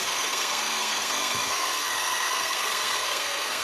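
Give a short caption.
Heat gun blowing hot air in a steady rush with a faint whine, worked over the edge of a car headlight to soften the glue that holds the lens.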